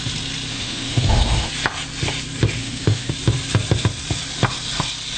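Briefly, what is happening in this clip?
Turkey sausage meat sizzling in butter in a nonstick skillet. A wooden spoon scrapes and taps irregularly against the pan as it crumbles the meat.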